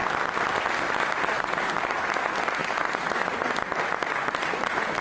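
A large crowd applauding, a dense, steady clatter of many hands clapping at once.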